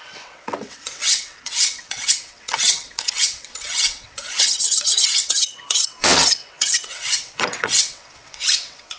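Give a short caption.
Cooking prep handling: an irregular run of scrapes, rubs and clinks of utensils and dishes.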